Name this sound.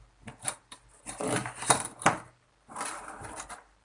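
metal scraping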